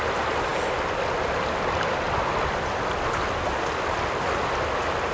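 Steady, even outdoor background noise, a faint hiss with no distinct events in it.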